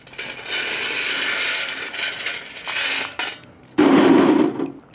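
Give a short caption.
A hand sloshing through a pan of water, scooping wet powder-coated cast lead bullets and dropping them onto a wire-mesh basket: splashing with the bullets clattering and clinking, in about three bursts.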